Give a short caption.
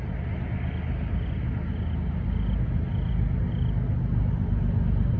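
Low rumble of an approaching CSX freight train's diesel locomotives, slowly growing louder.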